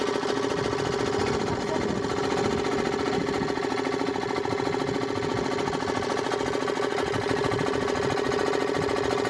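Small engine running steadily at constant speed, with a fast, even beat and a steady pitch.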